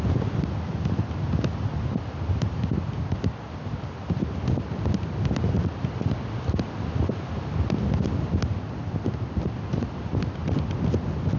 Sound effects > Other
A transat deskchair unnder the wind, close up on the fabric.